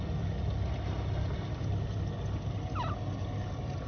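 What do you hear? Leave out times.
Water pouring steadily into a shallow tank as an Alexandrine parakeet bathes and splashes in it, over a steady low hum.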